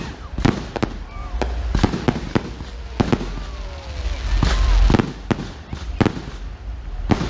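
Aerial fireworks bursting overhead: a rapid, irregular run of sharp bangs, about two or three a second. A rushing hiss swells to a loud bang about five seconds in.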